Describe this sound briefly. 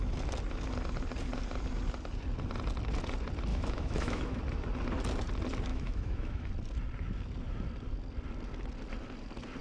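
Wind buffeting the microphone of a camera mounted on a Santa Cruz Bronson mountain bike ridden fast down a dirt trail. Tyres rumble over the dirt, and the bike knocks and rattles over bumps throughout.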